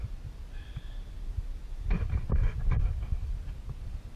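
Handling noise from opening small tubes of JB Weld epoxy: a few sharp clicks and knocks, the loudest a pair about two and a half seconds in, over a low steady rumble.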